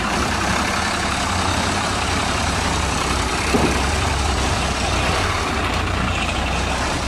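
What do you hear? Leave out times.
Diesel engine of an old stripped-down truck running as it drives slowly, growing louder as it nears.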